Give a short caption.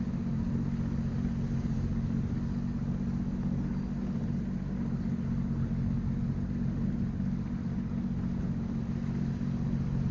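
Sea-Doo personal watercraft engine running at low speed, close to the microphone.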